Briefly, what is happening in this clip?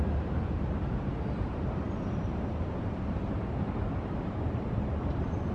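Steady low rumble of distant city road traffic, even and unbroken.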